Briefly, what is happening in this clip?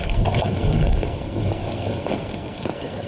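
Irregular knocks, taps and scuffs of movement and handling on snow-covered ice.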